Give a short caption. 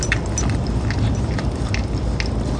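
Maltese mother dog licking and nibbling her newborn puppy to clean it after birth: faint, irregular wet clicks and smacks.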